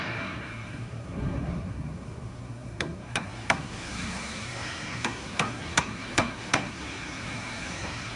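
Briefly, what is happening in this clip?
Hammer tapping a steel punch driven down into the centre of the splayed strands of a steel wire rope in a threaded socket fitting held in a vise.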